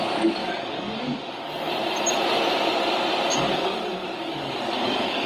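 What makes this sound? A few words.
model excavator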